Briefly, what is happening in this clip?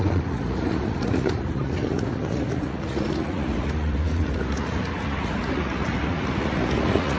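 Street traffic running steadily along a city road.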